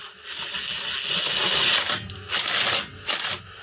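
Cordless driver with a 10 mm hex bit driving a self-tapping screw through a solar panel mounting bracket and the clip underneath: the motor whirs steadily for about a second and a half, then runs in two short bursts.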